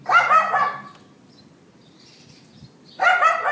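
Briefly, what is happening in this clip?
Small dog yapping.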